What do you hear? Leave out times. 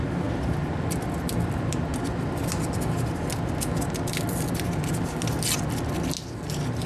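Paper wrapper of a Mentos roll crinkling and tearing as it is opened by hand: a run of sharp, irregular crackles.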